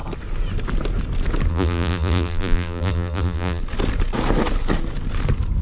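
Electric mountain bike riding fast down a dirt trail: tyres over dirt and roots, with the chain and frame rattling and clicking. There are louder rushes of tyre and wind noise about four and a half and five and a half seconds in as it goes down the drop.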